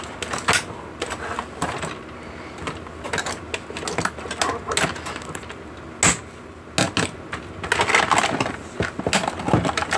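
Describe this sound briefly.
A plastic toy dart blaster being unpacked from its cardboard backing card: scissors cutting the ties.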